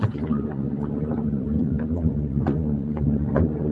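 Wind buffeting the microphone in a steady low rumble, with small waves slapping against the boat's hull in scattered light knocks.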